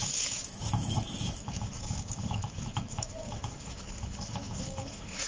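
Boiled sweet potato grated on a stainless steel box grater standing in a ceramic bowl: repeated rasping strokes with soft knocks of the grater, and a sharp louder knock just before the end.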